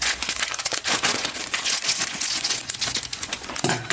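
A foil-lined plastic snack packet crinkling as it is cut open with large steel scissors and handled: a dense run of sharp crackles.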